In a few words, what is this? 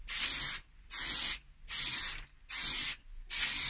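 spray can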